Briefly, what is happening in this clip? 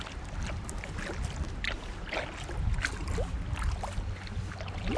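Kayak paddling: many small splashes and drips of water off the paddle blades, over a low rumble.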